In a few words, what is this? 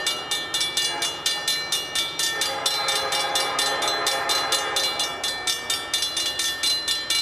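crossing bell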